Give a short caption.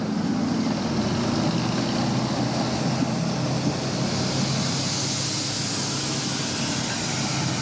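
Road traffic going by at an intersection.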